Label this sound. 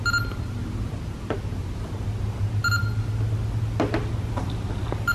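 thickness gauge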